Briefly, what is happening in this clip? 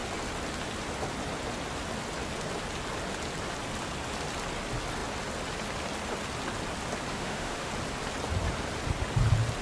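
Steady rain ambience, low in level.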